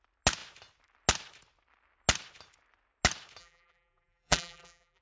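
Suppressed AR-style carbine with a Surefire SOCOM suppressor firing single shots at a slow, steady pace, about one a second, six in all. Each shot is a sharp crack that trails off in echo.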